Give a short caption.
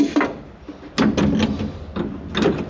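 Irregular clanks, knocks and rubbing from hand tools and engine parts being handled in an old truck's engine bay.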